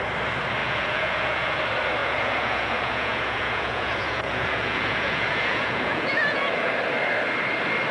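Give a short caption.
Concorde's four Olympus 593 turbojets running loud as it makes a low pass over the airfield.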